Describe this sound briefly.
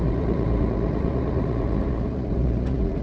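Diesel engine of a Setra S 315 NF city bus with a manual gearbox, running under way.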